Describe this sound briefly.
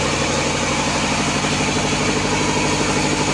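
Sawmill bandsaw and its drive running steadily while a crooked log is fed through the blade and sawn into a board: a constant mechanical hum with the hiss of the cut over it.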